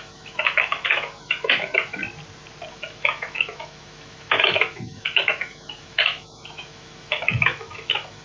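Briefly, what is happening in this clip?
Computer keyboard typing: quick runs of keystrokes in short bursts with brief pauses between them.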